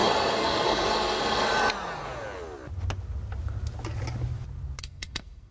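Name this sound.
heat gun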